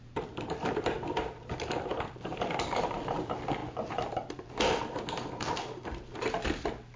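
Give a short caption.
Hand-cranked Cuddlebug embossing machine feeding a stack of plastic plates, with the card in an embossing folder, through its rollers: a run of irregular mechanical clicks and clatter.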